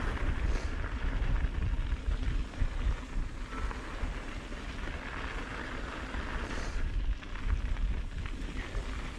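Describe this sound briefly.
Mountain bike rolling steadily along a packed dirt-and-gravel trail: continuous tyre noise with wind rumbling on the action camera's microphone, and a few short rattles from bumps.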